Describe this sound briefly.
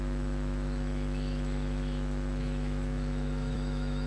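Steady electrical mains hum, a low buzz with a stack of overtones that holds level throughout.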